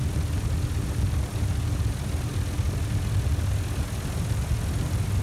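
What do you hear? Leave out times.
Tour helicopter in flight, heard from a doors-off cabin: a steady, loud, low rumble of rotor and engine.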